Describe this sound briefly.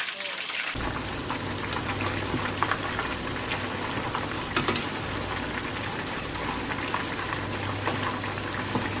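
Fish pieces deep-frying in hot oil in a nonstick pan, a steady dense crackle and sizzle with occasional sharper pops and clicks.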